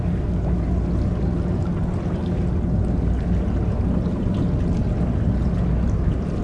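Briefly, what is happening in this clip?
Harbour water lapping and trickling against a concrete quay wall and a moored steel boat's hull, under a steady low hum and a few faint clicks.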